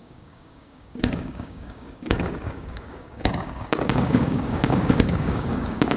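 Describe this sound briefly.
Aerial firework shells launching and bursting.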